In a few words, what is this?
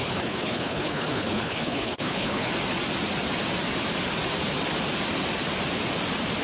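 weir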